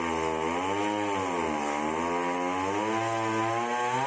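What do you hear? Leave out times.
Two-stroke chainsaw ripping lengthwise through a large merbau log, running loud and steady.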